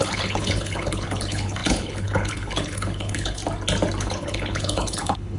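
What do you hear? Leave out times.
Homemade pomegranate vinegar pouring in a stream from a glass jar onto a muslin-lined strainer and splashing into the liquid pooled there.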